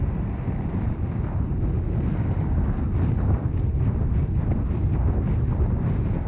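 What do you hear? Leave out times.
Wind buffeting the camera microphone on a fast bicycle descent, with the rumble of the tyres on rough tarmac and a few short clicks and rattles over bumps.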